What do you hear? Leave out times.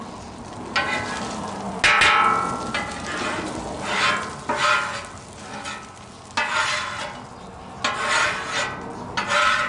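Metal spatula scraping and scooping across a flat-top griddle's steel cooktop in short, irregular strokes with the odd clank. Under the strokes, grease keeps sizzling on the still-hot griddle after the burners were shut off.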